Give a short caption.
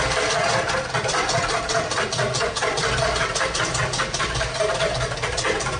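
Wire whisk beaten vigorously against a stainless steel bowl, its wires clicking and scraping on the metal in a rapid, steady rhythm. It is whisking egg yolk and vinegar as oil is dripped in.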